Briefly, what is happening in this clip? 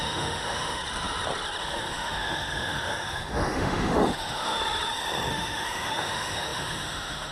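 A toy RC snowmobile's small electric motor whines steadily as its track runs over packed snow.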